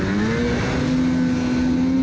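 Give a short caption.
2020 Lynx Boondocker snowmobile's two-stroke engine under heavy throttle in deep powder.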